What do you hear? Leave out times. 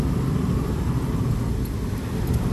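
Car being driven, heard from inside the cabin: a steady low rumble of road and engine noise.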